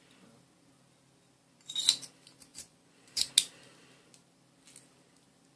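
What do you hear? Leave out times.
Parts of a custom sonic screwdriver prop handled and fitted together: scattered small clicks and scrapes of metal and plastic pieces.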